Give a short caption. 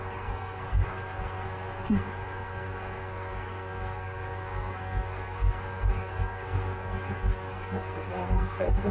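A steady electrical hum, broken by a few short dull knocks.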